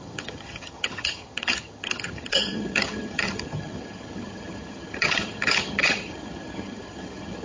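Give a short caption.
Brush dabbing and scratching oil paint onto linen canvas.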